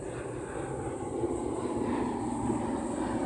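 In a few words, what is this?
drone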